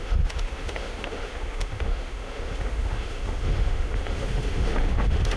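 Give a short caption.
Mountain bike riding a trail: wind buffets the camera microphone over the rumble of tyres, with scattered clicks and rattles from the bike.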